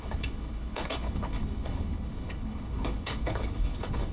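A few small sharp clicks of a screwdriver working the metal hinge screws of a laptop display, in two pairs, about a second in and again about three seconds in, over a faint low hum.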